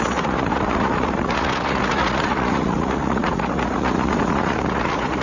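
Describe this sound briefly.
A motorcycle engine running steadily on the move, under heavy wind buffeting on the microphone from the ride.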